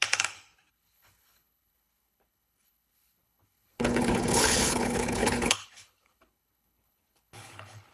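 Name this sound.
power drill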